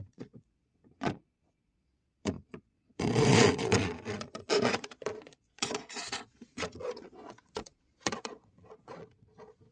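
Scraping, clicking and clattering from a wire-fishing rod, wires and plastic dash trim being handled inside a car. About two and a half seconds in there is a louder rustling scrape lasting about a second, and after it come irregular knocks and scrapes.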